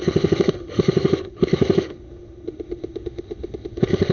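Airsoft G3 electric rifle firing short full-auto bursts: a rapid rattle of about fifteen shots a second over the gearbox motor's whine. Three bursts come in the first two seconds, a fainter rattle follows, and another burst comes near the end.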